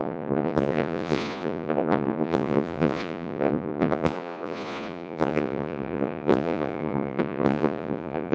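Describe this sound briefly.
Fireworks going off at many points across a city at once: a dense, unbroken run of overlapping bangs and crackle.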